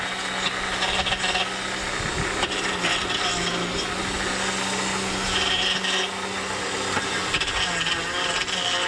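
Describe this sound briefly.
Toro 60-volt battery-powered edger attachment running steadily, its electric motor whining as the spinning blade cuts and scrapes through grass and dirt along the edges of patio pavers.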